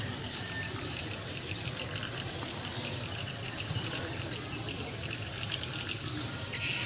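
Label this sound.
birds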